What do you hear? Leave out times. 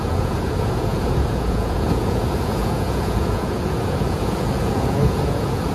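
Steady, loud rush of churning whitewater from the Eisbach's standing river wave.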